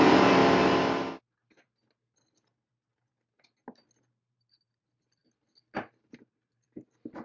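Cordless rotary tool running, cutting off sharply about a second in. Then a few light metallic clicks as small steel pins, cotter pins and a chain are handled on a wooden bench.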